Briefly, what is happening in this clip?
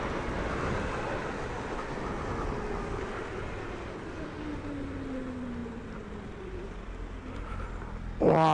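Wind rush on the microphone and tyre hiss on a wet road from a Zero FX electric motorcycle riding at speed, with a faint motor whine.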